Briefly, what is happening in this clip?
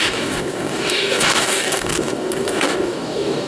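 Irregular crunching, snapping and rustling from handwork in the snow: a knife cutting and snapping thin dry twigs, with footsteps in deep snow and clothing rustling.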